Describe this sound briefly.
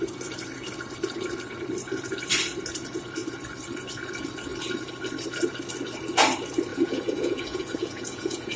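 Curry boiling in a covered pan on high heat: a steady bubbling under the lid, with a faint low hum and scattered sharp clicks and pops.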